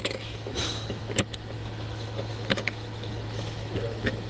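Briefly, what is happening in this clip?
Small metal parts of a paintball marker clicking and tapping as the new air rod is fitted into its receiver by hand, a dozen or so sharp clicks at uneven intervals over a steady low hum.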